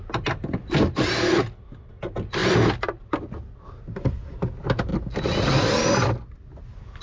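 Small power driver spinning in three short spurts, the last and longest about a second, its whine rising as it spins up while backing out 8 mm screws, with clicks and knocks of the tool and screws between spurts.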